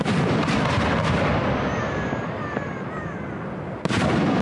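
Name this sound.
fireworks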